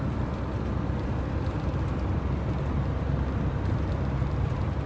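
Steady low road and engine rumble heard inside a motorhome's cab while it drives.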